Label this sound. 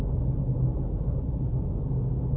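car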